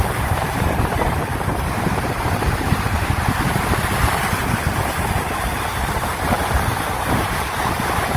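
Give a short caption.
Gulf of Mexico surf: small waves breaking and washing up the sand in a steady rush of foam. Wind buffets the microphone underneath with a low, fitful rumble.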